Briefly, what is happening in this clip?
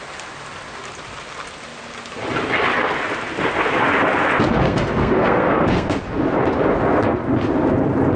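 Steady rain.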